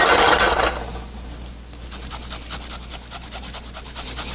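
Peeled fresh ginger root grated on a small handheld metal grater: a louder rasping scrape in the first second, then quick, even scraping strokes, about five a second.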